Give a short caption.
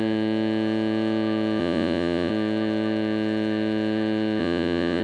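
A man humming steadily on one low pitch through closed lips, like a bee's drone: the long exhale of bhramari (humming-bee) breathing.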